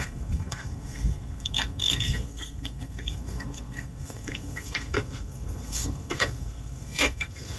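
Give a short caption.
Small metal clicks and rattles as a saw's metal frame and blade fittings are handled and fitted together.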